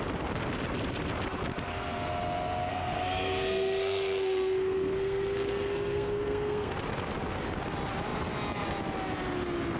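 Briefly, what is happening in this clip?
Onboard sound of a sport motorcycle at race pace. The engine note climbs under acceleration and falls back several times as the rider shifts and brakes, over a heavy rush of wind.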